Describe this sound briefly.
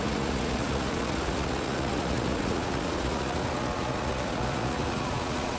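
Radio-controlled model plane's motor and propeller running steadily, heard from a camera on board, under a rush of wind noise. Its pitch drifts slightly up and down through the flight.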